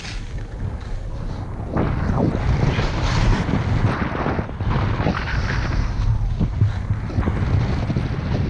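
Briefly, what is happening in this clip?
Wind buffeting a GoPro's microphone while skiing downhill: a steady low rumble. Over it come several hissing swishes from Rossignol Soul 7 skis turning through fresh snow.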